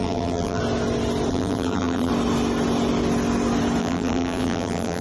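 Steady machine hum holding a few constant low tones, with a short knock right at the start.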